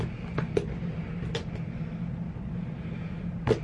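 A small handheld cutter working at the edge of a white cardboard box: several sharp clicks and scrapes, over a steady low hum.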